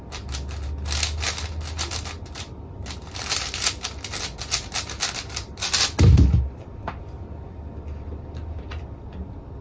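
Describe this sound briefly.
A 5x5 speedcube being turned fast by hand, its layers clicking and rattling in quick bursts broken by short pauses.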